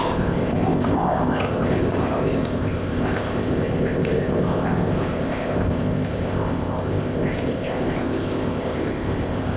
Londres, Royaume-Uni - National Gallery
Inside the National Gallery, Zoom H6
UK, 15 March 2016, 15:30